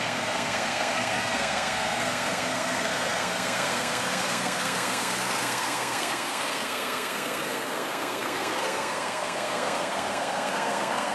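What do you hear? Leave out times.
Triple-tanker road train approaching and going past.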